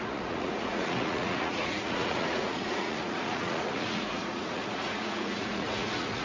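Handheld shower sprayer running, water spraying steadily onto a wet German Shepherd's thick coat and splashing in a stainless steel grooming tub.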